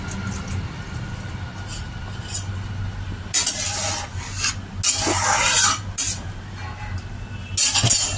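A spatula stirring and scraping hog plum chutney as it simmers in a kadai, mixing in rasgulla syrup. It comes in a few rough strokes about three and a half, four and a half to five and a half, and seven and a half seconds in, over a steady low hum.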